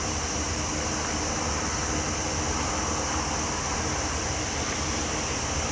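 Steady outdoor background: a constant high hiss over a low rumble, with no distinct sounds standing out.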